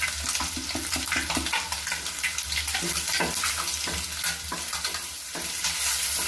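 Onions and garlic frying in hot oil in a nonstick pan with freshly added ground spices, sizzling steadily while a spatula stirs them, with frequent sharp clicks and scrapes of the spatula against the pan.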